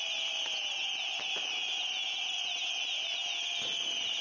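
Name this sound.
firework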